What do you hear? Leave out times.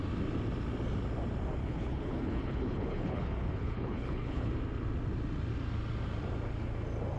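Motorcycle running along a road, with steady wind rush on the microphone over a low engine rumble.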